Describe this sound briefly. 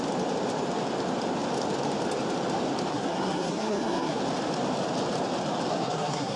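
G-scale model train running along the track, the steady rolling noise of its wheels on the rails.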